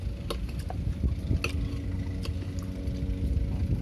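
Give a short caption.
Metal spoons clicking and scraping on ceramic plates during a meal, over a low wind rumble on the microphone.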